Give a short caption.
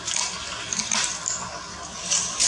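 Dry leaf litter crackling and rustling in short scattered bursts, about five of them.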